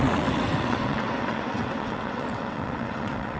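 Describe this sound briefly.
A vehicle passing by.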